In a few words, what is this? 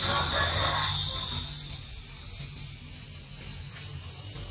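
insects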